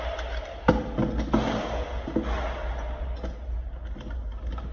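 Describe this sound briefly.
Metal mortice lock case being handled and fitted into a freshly cut wooden mortice in a door edge: scattered light clicks, knocks and scraping of metal against wood.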